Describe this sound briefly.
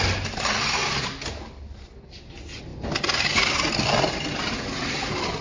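Packing tape being pulled off a hand-held roll in long pulls and pressed onto cardboard boxes.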